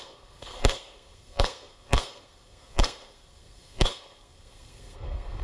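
Six pistol shots from a semi-automatic handgun, fired at uneven intervals over about four seconds. A rustling noise rises near the end.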